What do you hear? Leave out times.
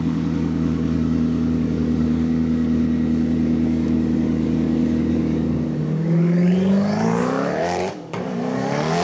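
McLaren P1's twin-turbo V8 idling steadily.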